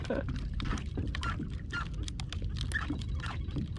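Small waves lapping and slapping against a plastic sit-on-top kayak hull in short, irregular splashes, over a steady low rumble of wind on the microphone.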